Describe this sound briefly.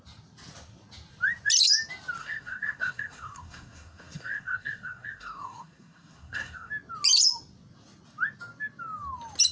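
Fischer's lovebirds chirping in an aviary: repeated short whistled phrases with falling tails, broken by several loud sharp shrieks.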